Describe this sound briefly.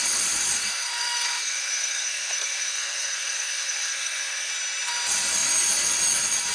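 Table saw ripping an oak panel.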